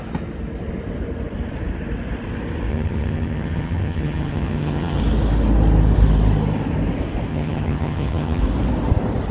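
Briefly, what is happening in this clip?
Steam-hauled train running, the LNER A3 Pacific locomotive Flying Scotsman pulling its carriages, with the carriages clattering over the rails.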